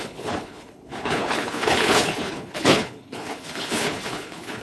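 Plastic shopping bags and clothing packets rustling and crinkling as they are handled, with a sharp crackle just before the halfway point.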